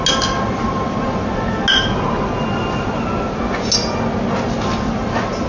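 Three sharp metallic clinks about two seconds apart, each with a brief ring, the second loudest: metal cooking tools striking a steel teppanyaki griddle. A steady hum runs underneath.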